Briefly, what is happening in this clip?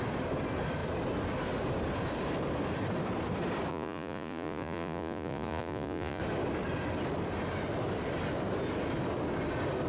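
A freight train's cars rolling past close by: a steady rumble of steel wheels on rail, with the clickety-clack of wheels passing over rail joints.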